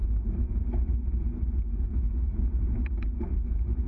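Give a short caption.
Loud, steady wind buffeting and road rumble on a bicycle-mounted camera while riding a road bike.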